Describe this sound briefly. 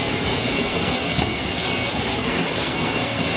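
F/A-18 Super Hornet jet engines (General Electric F414 turbofans) running steadily: a constant rush of jet noise with a high, even whine on top.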